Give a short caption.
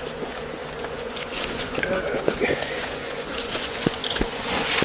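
Honeybees from a disturbed colony buzzing in a steady hum, with scattered light knocks and rustles of hands working in the cut-open hollow log.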